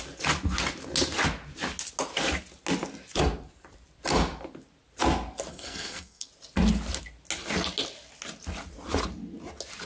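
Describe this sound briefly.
Soft slime textured with kinetic sand being stretched, folded and pressed by hand, giving an irregular run of sticky clicks and crackles.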